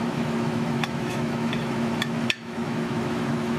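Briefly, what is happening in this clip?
Steel tongs and a knife clicking and clinking against a plastic cutting board and a plate as a grilled porterhouse steak is sliced and plated. Scattered sharp clicks over a steady hum.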